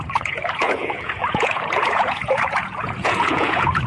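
Choppy seawater splashing and sloshing right against the microphone as the camera bobs at the surface, a busy, irregular crackle of small splashes.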